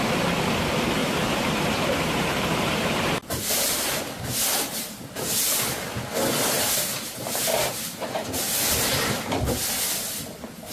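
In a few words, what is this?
broom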